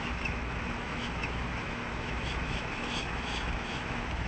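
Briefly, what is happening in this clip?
Outdoor ambience from a nest camera's microphone: a steady hiss with a low hum beneath it, and many short, high chirps or ticks scattered irregularly throughout.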